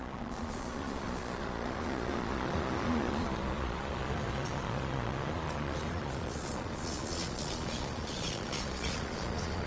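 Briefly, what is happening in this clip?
A GO Transit diesel commuter train rolls past.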